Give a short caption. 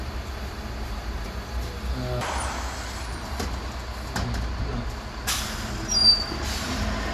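City bus engines running: a Mercedes-Benz Citaro rumbles steadily at a stop.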